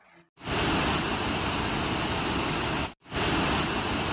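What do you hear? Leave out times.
Water rushing out of a dam's open spillway gates, heard in several separate clips.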